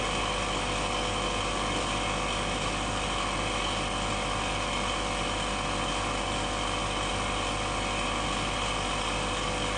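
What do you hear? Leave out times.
Vacuum pump running steadily while it evacuates the chamber: a constant mechanical hum made of several fixed tones over a hiss.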